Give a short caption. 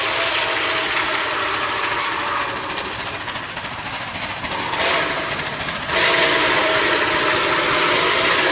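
A steam locomotive's chime whistle sounds in two long blasts.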